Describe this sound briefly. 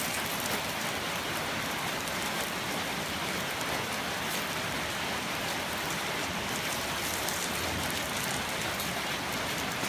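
Steady sizzling of rice-flour and coconut batter frying in the wells of a cast-iron nom kruk pan over a wood fire, a dense even hiss with a few faint crackles.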